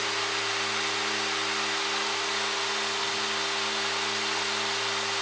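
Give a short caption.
Steady cockpit drone of a Fairchild Metro (SA227) twin turboprop in cruise, from its Garrett TPE331 engines and propellers: a low hum made of a few steady tones over an even hiss, holding level throughout.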